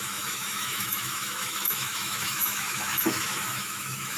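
Pea and paneer gravy simmering in the pan: a steady hiss, with a few light clicks.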